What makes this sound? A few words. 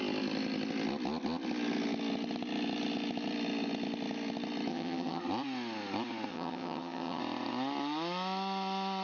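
chainsaw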